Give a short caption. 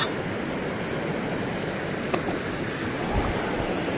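Steady rush of river water.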